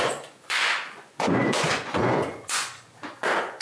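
A run of sharp percussive cracks, roughly one every two-thirds of a second and closer together near the end, each ringing out briefly before the next.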